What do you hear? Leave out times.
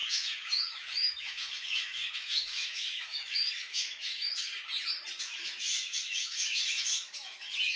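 A flock of budgerigars chattering together: a dense, unbroken stream of many short, high chirps and warbles overlapping one another.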